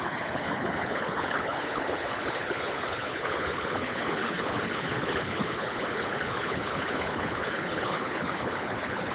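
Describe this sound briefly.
Spring water rushing out of a pool over a concrete outlet into a stream channel.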